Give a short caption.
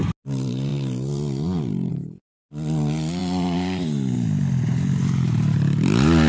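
Dirt bike engine revving hard on a dirt track.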